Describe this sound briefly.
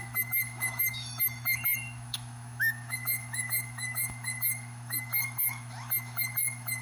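Cockatiel whistling.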